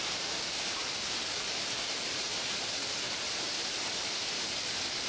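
A steady, even hiss with no distinct events, strongest in the upper range.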